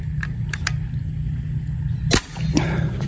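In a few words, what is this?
airgun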